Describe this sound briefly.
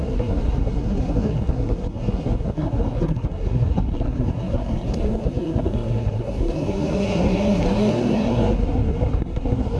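Suzuki V-Strom motorcycle engine running on the move, heard from a helmet-mounted camera with wind rushing over the microphone; the engine note steps between steady pitches.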